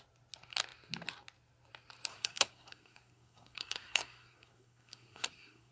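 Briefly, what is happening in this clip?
Plastic candy wrapper on an individually wrapped gummy Krabby Patty crinkling and tearing as fingers pull it open, in bursts of crackle with short pauses.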